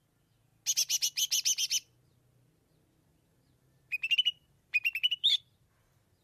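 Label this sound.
leafbird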